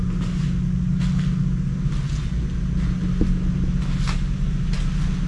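A steady low mechanical hum, with faint irregular taps about once a second.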